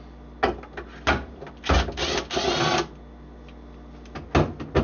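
Milwaukee cordless driver with a quarter-inch nut driver bit running for about a second, backing out a screw holding a refrigerator side support. A few sharp clicks and knocks of the tool against the plastic come before and after.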